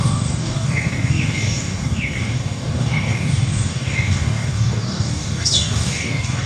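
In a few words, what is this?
bird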